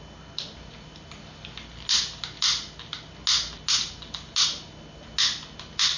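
Piezo igniter of a long-necked utility lighter clicking about seven times in quick, uneven succession, the lighter not catching to light the birthday candles.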